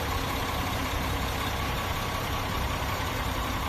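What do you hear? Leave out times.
Engine of a truck-mounted water well drill rig idling steadily.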